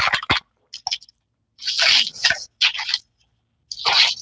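Thin plastic drink bottle crinkling and crackling in a handful of short bursts as it is gripped and tipped up to drink.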